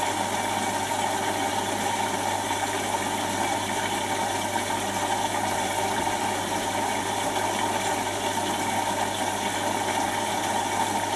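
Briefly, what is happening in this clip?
Beko WTB741R2A front-loading washing machine in its wash phase: a steady motor whirr and hum as the drum turns a full load in soapy water, with water swishing inside.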